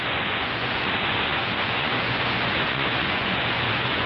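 Steady shortwave static hiss from a software-defined radio receiver in AM mode, tuned between stations on the 25-metre band with no clear signal coming through.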